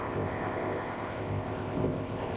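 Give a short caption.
Seibu Railway electric train running, a steady rumble with a faint whine that slowly rises in pitch.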